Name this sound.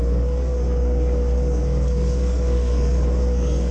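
jet ski engine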